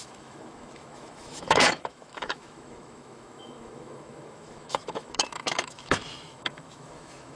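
Handling knocks and clatters from a wooden sewing-machine case base and its cast-iron hand crank being moved about. One loud clatter comes about one and a half seconds in, and a run of smaller knocks and clicks follows about four and a half to five and a half seconds in.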